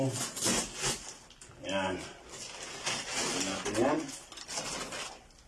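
Plastic packing wrap crinkling and rustling as it is handled and pulled off the chair cushions, in short bursts, with a man's voice making brief sounds about three times.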